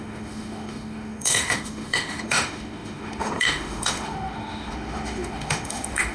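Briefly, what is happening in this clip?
Metal spoon and fork clinking and scraping against a ceramic plate during eating.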